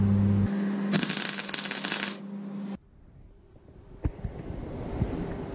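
An electric arc welder humming, then its arc crackling and sizzling for about a second as a tack weld is struck on the steel tube. It then cuts off, leaving faint room noise with a couple of small clicks.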